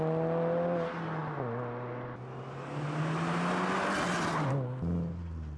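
Subaru VB WRX's 2.4-litre turbocharged flat-four pulling hard under acceleration. The engine note climbs through the revs and drops abruptly at two upshifts, about one and a half seconds in and again about four and a half seconds in.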